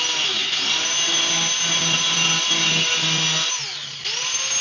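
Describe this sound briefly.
Handheld electric angle grinder spinning up to a high, steady whine while cutting plastic pipe.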